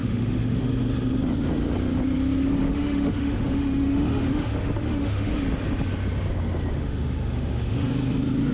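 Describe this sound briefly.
CFMOTO 450MT motorcycle's parallel-twin engine running under way, its pitch rising and falling again and again as the throttle is worked.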